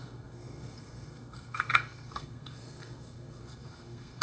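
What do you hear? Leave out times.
Polymer Magpul MOE carbine handguard halves clicking and knocking against the AR-15 as they are pressed and snapped into place. The knocks are sharp and irregular.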